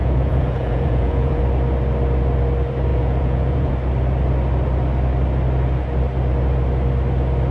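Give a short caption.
Cab interior of a MAN TGX 500 hp lorry cruising: a steady low drone from its diesel engine and road noise.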